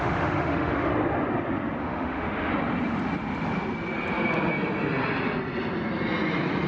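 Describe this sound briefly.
A twin-engine wide-body jet airliner passing low overhead, its turbofan engines making a loud, steady jet noise.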